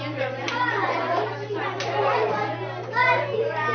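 Many children talking at once in a classroom, a babble of overlapping voices, with a couple of sharp hand slaps about a second and two seconds in.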